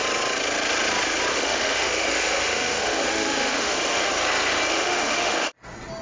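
Toy helicopter giving out a steady helicopter rotor noise that cuts off suddenly near the end.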